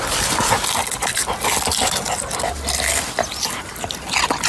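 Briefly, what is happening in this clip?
A dog gnawing and biting at a white radish still rooted in the soil.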